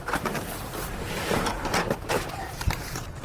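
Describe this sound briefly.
Large cardboard box being handled and turned over on a wooden table: rubbing and scraping of cardboard with scattered knocks and thumps.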